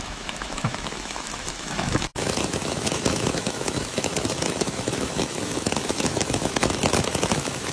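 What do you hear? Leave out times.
Steady rain falling, with many close raindrop ticks spattering near the microphone.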